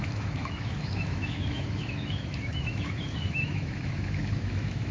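Shallow river running over stones: a steady rush of flowing water, with a few short high chirps in the first half.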